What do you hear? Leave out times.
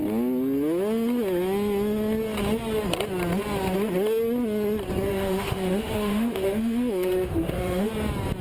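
Kawasaki KX85 two-stroke single-cylinder engine, heard from a camera on the bike, revving up hard and dropping off again and again through the gears.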